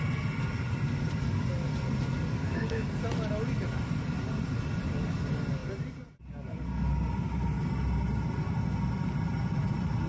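Steady outdoor street ambience: traffic and engine rumble with background voices. The sound drops out briefly about six seconds in and comes back with a heavier low rumble.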